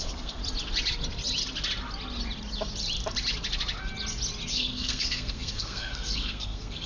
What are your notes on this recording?
Des poules se nourrissent au milieu d'une haie de cactus morts et d'un dépotoir. Son pris par Kaïs et Mina. Al dajjaj kay yaklo fil wost al drag mayit o lzbel.